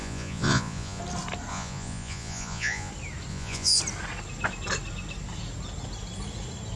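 Macaque monkeys giving a few short squeaks and squeals over a steady low background, with a rising squeak about two and a half seconds in and the loudest, highest-pitched squeal about a second later.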